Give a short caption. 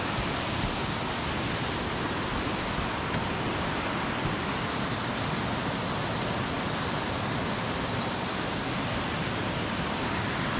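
Rushing water of a mountain stream or waterfall.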